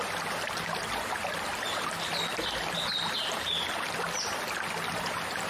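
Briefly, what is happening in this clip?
A stream running steadily.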